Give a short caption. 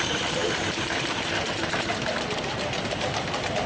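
Gauge 3 live steam model train running past, making a fast, even clatter of wheels on the track and its joints.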